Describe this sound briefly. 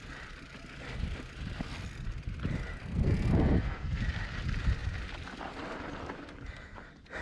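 Mountain bike rolling down a dirt trail: steady tyre and rattle noise with surges of wind rumble on the microphone and scattered clicks and knocks.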